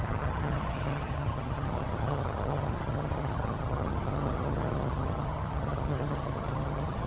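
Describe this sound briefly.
A car driving in city traffic: steady rumble of tyres, engine and surrounding traffic.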